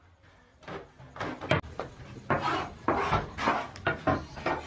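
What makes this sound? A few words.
baking tray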